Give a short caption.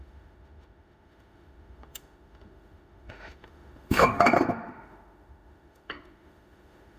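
A steel hand tool working the lip of a cast transmission cover.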